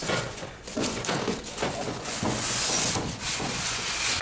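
Cardboard carton and plastic packaging being handled as a printer is worked out of its box by hand: several light knocks in the first two seconds, then a stretch of rustling and scraping, and a sharp knock near the end.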